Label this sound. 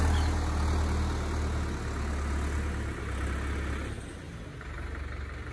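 tractor engine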